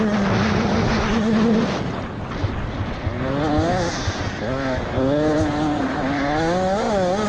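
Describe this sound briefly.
Off-road enduro motorcycle engine being ridden hard, its pitch climbing and falling again and again as the throttle is opened and closed through the gears.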